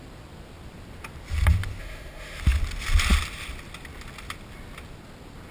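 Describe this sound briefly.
Boots crunching and rustling through dry leaves on a dirt trail.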